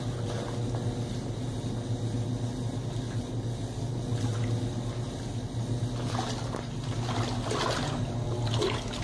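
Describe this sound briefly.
Colormaq Pioneer tanquinho washer agitating its wash load: a steady motor hum under churning, splashing soapy water.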